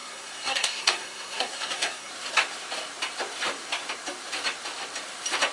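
Drum of a Miele Touchtronic W3033 front-loading washer starting to turn on the delicate cycle: wet laundry and wash water slosh and slap in an irregular run of splashes, beginning about half a second in.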